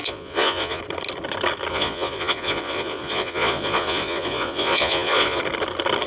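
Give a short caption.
Mountain bike ridden over a rough dirt singletrack.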